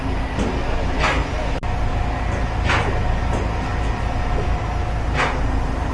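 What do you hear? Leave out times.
Potato-dough sheeting machine running with a steady low mechanical rumble.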